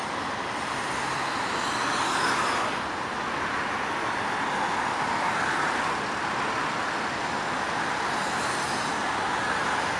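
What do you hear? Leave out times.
Steady road traffic noise from cars passing on a multi-lane road.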